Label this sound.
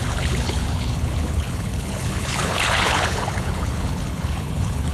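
waves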